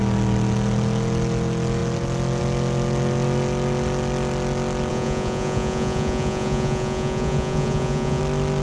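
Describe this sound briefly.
Boat engine running steadily under way.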